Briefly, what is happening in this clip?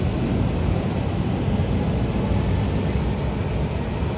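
Jet engines of a taxiing Airbus A330 airliner at low thrust: a steady rumble and hiss with a faint engine whine that slowly drops in pitch as the aircraft turns away.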